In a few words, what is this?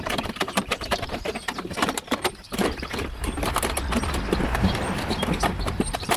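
rods in door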